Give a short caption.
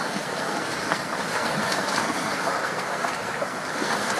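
Steady, low wash of sea surf against a rocky shore.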